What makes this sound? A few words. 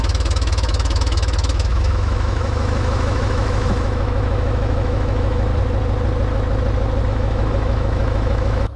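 aircraft engine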